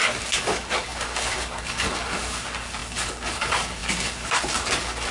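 Qualatex 260Q goldenrod latex modelling balloon squeaking and rubbing in the hands as it is twisted into pinch twists: an irregular run of short, sharp squeaks and rubs.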